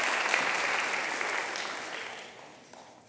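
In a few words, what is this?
applause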